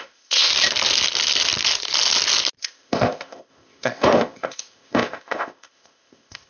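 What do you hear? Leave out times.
Cloud slime being stretched and pulled apart.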